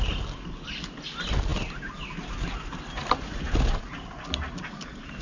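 Birds at a feeding table: short chirps and calls, with scattered sharp clicks and a few low thumps.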